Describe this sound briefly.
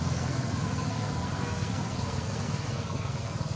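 A motor vehicle engine running nearby: a steady low rumble that slowly fades.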